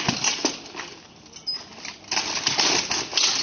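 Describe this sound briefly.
Steel plate armour clanking and swords striking armour and shields in a sword-and-shield fight.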